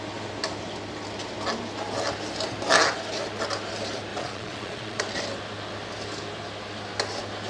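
Metal spoon stirring masala paste in a metal kadai, clinking and scraping against the pan a handful of times, the loudest about two and a half seconds in, over a steady low hum.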